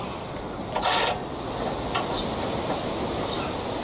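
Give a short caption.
Short metallic handling clicks as a washer and nut are fitted by hand onto a lawnmower handle bolt.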